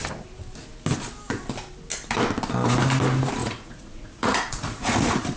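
Plastic K-cup pods being rummaged through and handled in a cardboard box: irregular clicks, knocks and rustles.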